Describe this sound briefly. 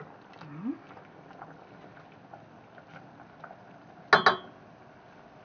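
Oyster mushrooms boiling in marinade in a stainless steel pot, a faint steady bubbling, while a wooden spatula stirs them.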